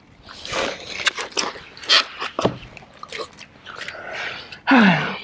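Close-up wet chewing, biting and sucking of people eating chicken wings off the bone with no hands, in irregular short bursts. About four and a half seconds in there is a short voiced breath that falls in pitch.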